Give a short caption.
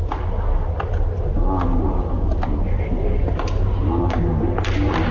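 Juggling rings clacking against the hands as ten rings are thrown and caught: sharp, irregular clicks over a steady low hum.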